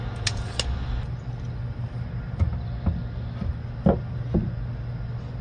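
A few sharp clicks and short knocks as a tape measure is handled and set against the coop's wooden framing, the strongest knock about four seconds in, over a steady low hum.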